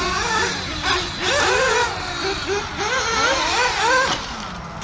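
Nitro RC car's small two-stroke glow engine, an Alpha Dragon .21, revving up and falling back again and again as the car is driven around the track. The driver says it is still running a little rich.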